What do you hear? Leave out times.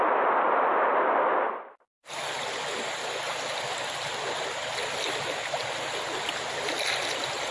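Running water, a steady rush like a waterfall or stream.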